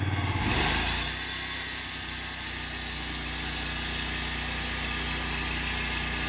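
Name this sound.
sawmill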